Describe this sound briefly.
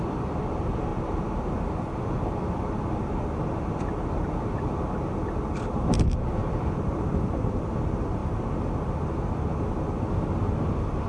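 Steady road noise of a car driving at highway speed, mostly low tyre and wind rush.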